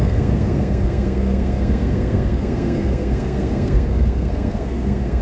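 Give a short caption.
A car driving along a city street, its engine and tyres making a steady low rumble with an engine hum.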